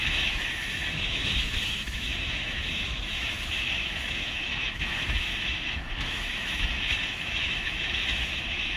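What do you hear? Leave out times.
Small open motorboat running at speed over choppy sea. The outboard engine drones steadily under water rushing and slapping at the hull, and wind buffets the microphone.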